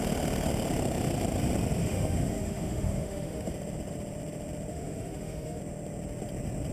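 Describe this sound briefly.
Paramotor engine and propeller running in flight, its pitch shifting as the throttle changes.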